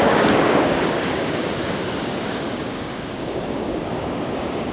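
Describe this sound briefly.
Sea waves breaking on the beach.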